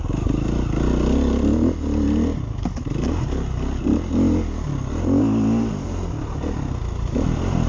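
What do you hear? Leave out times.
KTM enduro motorcycle engine, heard from the bike's onboard camera, revving up and down again and again as the throttle is opened and closed on a dirt track.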